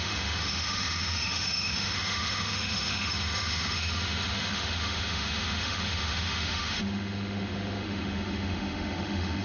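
Shoe finishing machine running with a steady hum while an axe blade is sharpened against one of its spinning abrasive wheels, a thin high whine over the motor for a few seconds. The high grinding noise drops away about six and a half seconds in, and the machine sound cuts off abruptly near the end, followed by a brief whistle.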